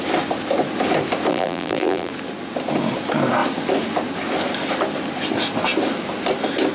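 A plastic stopper being handled and pushed into the jaws of a metal lathe chuck: irregular clicks, small knocks and rubbing, the sharpest knock about two seconds in.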